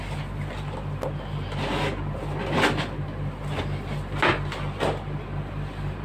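Cardboard box of a tablet stand being opened by hand: the lid and insert scraping and rustling, with a few light knocks and one sharp snap of cardboard about four and a half seconds in.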